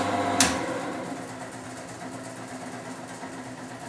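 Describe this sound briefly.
Miele W 425 front-loading washing machine turning its drum in the wash rhythm.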